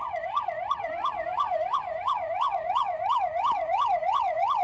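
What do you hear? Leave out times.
Ambulance siren in a fast yelp.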